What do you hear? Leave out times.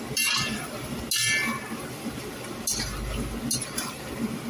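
Slotted metal spatula clinking and scraping against a wok as chicken and radish chunks are stirred, with about eight sharp, ringing clinks at uneven intervals over a steady low hiss.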